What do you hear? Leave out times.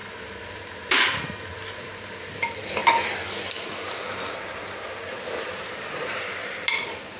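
Jackfruit and spices frying with a steady sizzle in an open aluminium pressure cooker.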